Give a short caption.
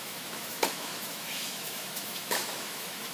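Tennis ball being struck during a rally on an indoor court.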